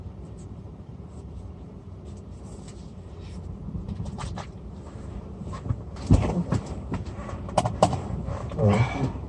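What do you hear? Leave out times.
Steady low hum of a truck cab.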